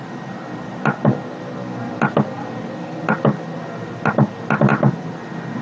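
Computer mouse button clicking: four short double clicks about a second apart, then a quick run of three clicks near the end.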